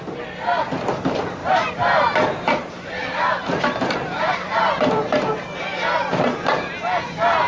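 Spectators in a small stadium crowd shouting and calling out, many short overlapping cries and yells from different voices.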